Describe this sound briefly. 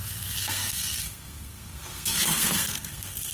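Handfuls of coarse, gritty potting mix scooped from a foil tray and poured into a clay pot.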